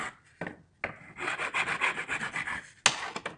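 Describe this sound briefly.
Steel hand file rasping back and forth on old wood in runs of quick short strokes, broken by brief pauses.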